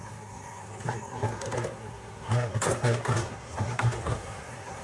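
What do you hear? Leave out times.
Komatsu hydraulic excavator's diesel engine running steadily while the machine clears brush, with irregular sharp cracks and knocks as the bucket digs through undergrowth and soil.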